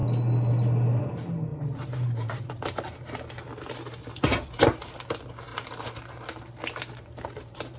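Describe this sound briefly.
A steady low electric hum.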